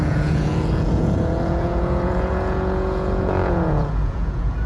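Mercedes-Benz C300's turbocharged four-cylinder engine through an Armytrix full aftermarket exhaust, accelerating hard past with its pitch rising steadily, then dropping at an upshift about three and a half seconds in before fading.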